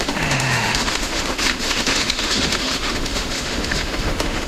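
Mountain bike descending a rough stony track: a dense, irregular clatter of tyres over loose rock and the bike rattling, with wind rushing over the microphone.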